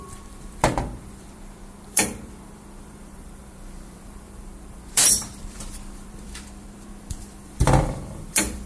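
Sharp metal clanks and knocks from the red sheet-metal guard of a mullion end-milling machine being handled and lifted open, the loudest about five seconds in, over a faint steady hum.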